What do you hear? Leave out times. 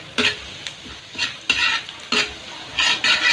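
Chopped garlic, onion and ginger sizzling in a metal wok while a metal spatula stirs them, clicking and scraping against the pan again and again.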